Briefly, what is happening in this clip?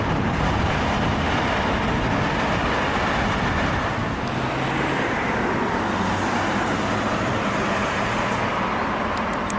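Vintage trams rolling along street track, their steel wheels rumbling on the rails.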